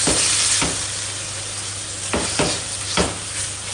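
Keema (minced meat) sizzling in oil in a stainless steel pan while a spatula stirs it, scraping the pan in about seven uneven strokes. The hiss is loudest in the first second, just after garlic, cumin and spices go in, at the bhuna stage of frying the meat with its masala.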